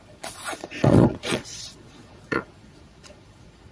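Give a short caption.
Hands handling paper and card pieces on a wooden tabletop.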